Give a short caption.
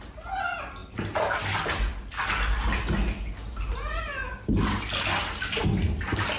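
Water splashing and sloshing in a shallow bathtub as a domestic cat is washed by hand, with the cat meowing a couple of times, each call rising and falling in pitch.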